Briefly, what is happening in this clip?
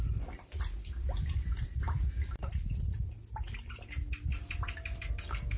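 Water pouring from a bamboo spout and splashing onto stones and wooden slats.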